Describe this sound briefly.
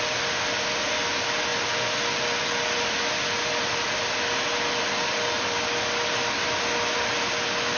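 Wastewater gushing steadily from a concrete drainage pipe into a river, a dense rushing noise with a steady hum underneath.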